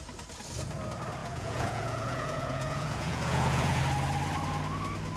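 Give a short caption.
Chevrolet van engines revving hard as the vans pull away at speed, with tyres squealing.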